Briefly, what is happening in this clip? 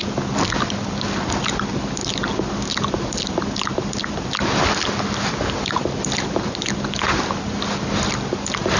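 Close-miked ASMR trigger sounds.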